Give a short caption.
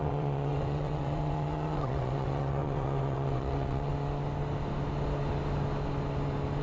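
Yamaha R6's inline-four engine running at city riding speed.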